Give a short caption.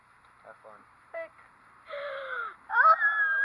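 People laughing.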